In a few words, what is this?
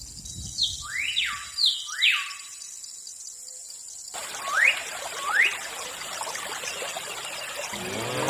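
cow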